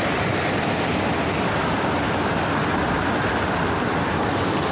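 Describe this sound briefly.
Steady rushing of a river running fast over rocks and small rapids.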